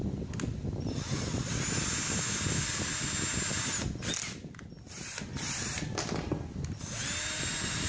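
Cordless drill motor running in two runs of a few seconds each, starting about one and a half seconds in and again near the end, with a steady high whine. The keyless chuck is held by hand and spun open and shut by the motor to change a drill bit. Rattling and handling of the drill and bits come in between.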